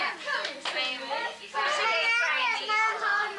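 Children's and adults' voices talking, with a single sharp click about half a second in.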